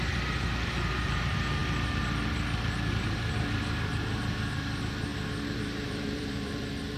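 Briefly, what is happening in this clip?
Cessna 172's piston engine and propeller at low landing power, a steady low drone that grows louder as the plane comes in over the runway and rolls past.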